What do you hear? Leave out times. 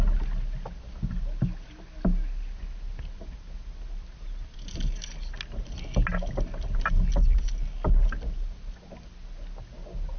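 Water lapping against a plastic kayak hull, with irregular knocks and thumps on the hull as a fish is reeled in and landed.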